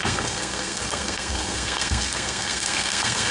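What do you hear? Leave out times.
Cornflour-coated chicken pieces sizzling steadily in hot oil in a frying pan. A few short knocks of a spatula against the pan stand out.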